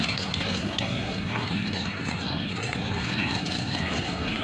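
Water poured in a thin stream from a plastic container onto loose dry soil, a faint steady trickle as it soaks in, with a few light clicks in the first second.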